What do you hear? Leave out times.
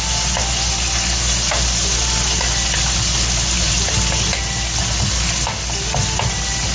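Parsley, scallions and purple onions sizzling in hot oil in a nonstick skillet, stirred with a wooden spatula that clicks and scrapes against the pan now and then, over a steady low hum.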